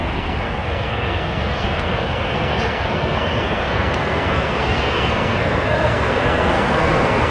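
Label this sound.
jet airliner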